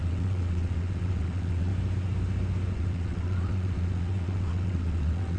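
Steady diesel drone and rumble heard inside a 12-series passenger coach as the diesel-hauled train rolls slowly along, a strong low hum that does not change.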